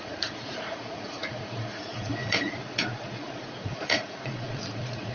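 A few sharp, irregular clicks and taps from a steel pot of thick oat haleem as it cooks and is stirred with a wooden spatula, over a faint low hum that comes and goes.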